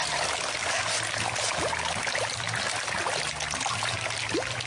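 Koi splashing and slurping at the pond surface as they feed, many small wet splashes and gulps over a steady trickle of water.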